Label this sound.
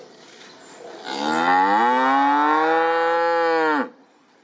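cattle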